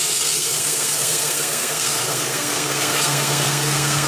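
Monsieur Cuisine Connect kitchen robot running at top speed, its blades grinding hazelnuts, cocoa and baking powder to a powder: a loud, steady whirring with a hiss over a low motor hum. The hum grows stronger about three seconds in.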